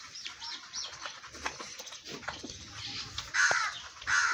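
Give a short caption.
Calves suckling at a cow's udder, with scattered short sucking clicks.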